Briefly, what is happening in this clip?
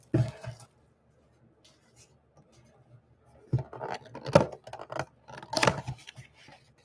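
Plastic shrink wrap being torn and peeled off a cardboard trading-card blaster box, in irregular crackling bursts. After a short pause the cardboard box is torn open.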